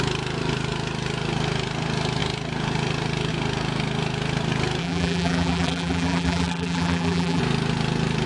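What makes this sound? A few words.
engine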